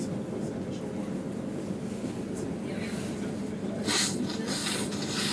Kernstadt, Paderborn, Germany - In the train
Sounds of a train in Paderborn with an announcement of the next stop.
28 February 2013, ~17:00